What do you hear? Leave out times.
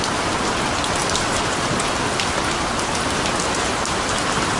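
Steady rain falling: a dense, even hiss with scattered sharp ticks of single drops.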